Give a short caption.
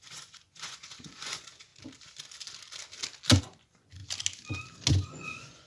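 Irregular crinkling and rustling close to the microphone.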